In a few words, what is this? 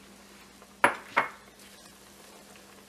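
cooking pot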